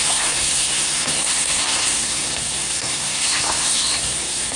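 Chicken, potatoes and yogurt masala sizzling steadily in hot oil in a pan while being stirred with a wooden spoon, with scattered light clicks. It is the bhuna stage, with the masala being fried after the yogurt goes in.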